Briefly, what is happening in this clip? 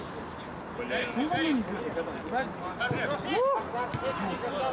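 Men shouting and calling out to each other on a football pitch, with a few dull thuds like a ball being kicked.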